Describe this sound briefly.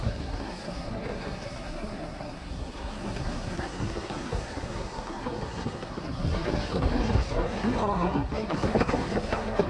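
On-board ride noise from an enduro race run over rough ground, with wind on the microphone.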